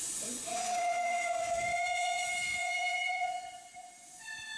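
Steam locomotive's whistle blown in one long, steady blast of about three seconds over the hiss of escaping steam. A second, slightly higher tone starts near the end.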